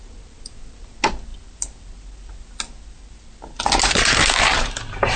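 A few faint clicks, then, about four seconds in, rustling of a large hardcover picture book's paper pages and cover as it is handled and turned around.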